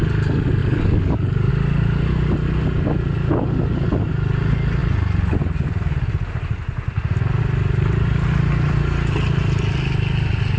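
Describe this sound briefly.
Motor scooter running along a road while it is ridden, with wind rumbling on the microphone and some scattered rattles.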